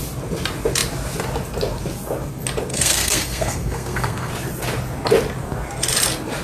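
Plastic Othello discs clicking and scraping as they are handled and set down on the board, with a sharper click about five seconds in.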